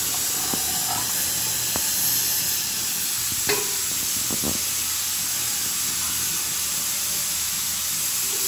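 Steady hiss of a pot of mango fish sothi (coconut-milk fish curry) heating on the stove, just after the thin second coconut milk is poured in, with a few faint clicks. The hiss cuts off suddenly near the end.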